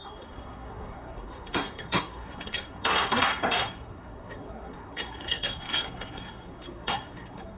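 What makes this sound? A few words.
harmonic balancer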